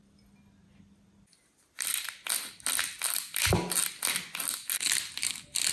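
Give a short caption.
Hand-twisted pepper mill grinding black pepper.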